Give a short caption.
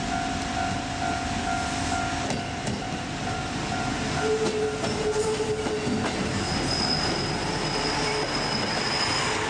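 JR Kyushu KiHa 200 diesel railcar running past, its engine droning and its wheels clattering over the rail joints.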